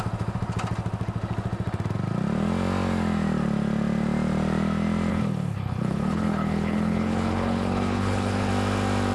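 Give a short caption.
Yamaha R15 V2's 150 cc single-cylinder engine under way, heard from the rider's seat. The engine note rises and falls several times and holds steady in between.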